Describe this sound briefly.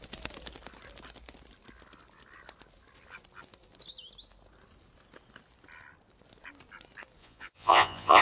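Waterbirds calling.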